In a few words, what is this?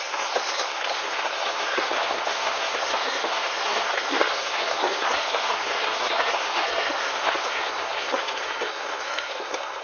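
stream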